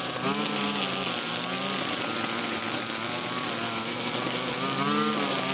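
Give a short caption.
String trimmer running as it cuts overgrown weeds, a steady buzz whose pitch wavers up and down.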